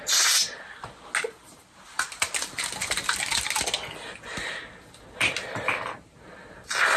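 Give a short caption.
Aerosol can of non-dairy coconut Reddi-wip whipped topping dispensing in hissing squirts.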